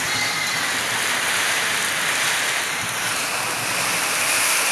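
Heavy rain falling steadily, a loud even hiss.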